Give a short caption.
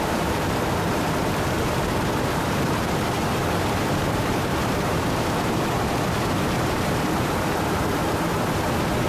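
A powered parachute's engine and propeller running steadily in flight, heard close up under loud wind rush on the microphone.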